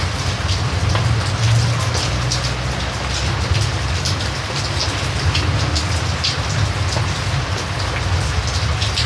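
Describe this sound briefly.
Steady heavy rain with scattered sharp drop hits.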